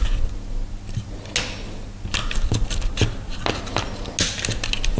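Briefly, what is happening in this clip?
Light, irregular plastic clicks and rustling of a dishwasher's plastic door-opening module being handled while its wire is looped around the module and threaded into place, over a faint steady low hum.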